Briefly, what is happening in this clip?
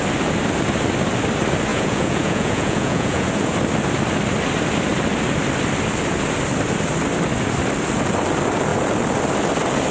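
Steady rushing noise of wind on the microphone of a camera riding on a helicopter in flight, with the helicopter's running noise mixed in.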